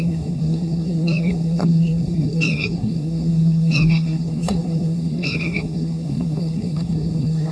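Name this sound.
hum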